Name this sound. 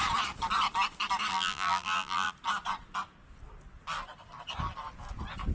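poultry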